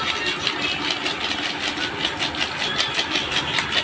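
Raw chicken being mixed by hand with spice powder in an aluminium bowl: rhythmic squishing and rustling strokes, about four a second, which stop near the end.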